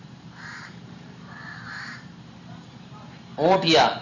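A crow cawing faintly twice: a short caw about half a second in and a longer one around two seconds in. A man's voice speaks a word near the end.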